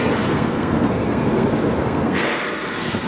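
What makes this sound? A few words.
semi truck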